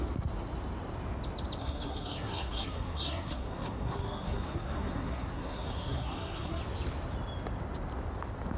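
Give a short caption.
Songbirds singing faint, short trilled phrases at intervals over a quiet outdoor background.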